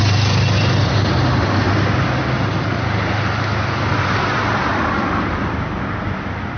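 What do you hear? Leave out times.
Road traffic passing: cars going by one after another in rising and falling swells of tyre and engine noise.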